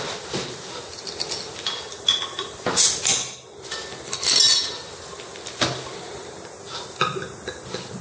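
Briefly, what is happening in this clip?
Crown cap pried off a glass beer bottle with a bottle opener: small clicks.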